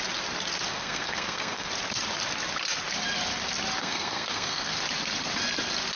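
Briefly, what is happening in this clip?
Rain falling on a wet tiled floor: a steady hiss with scattered sharp drip ticks.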